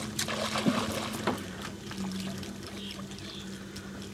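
River water lapping and trickling against the boat, with a few light splashes or taps in the first second and a half and a steady low hum underneath.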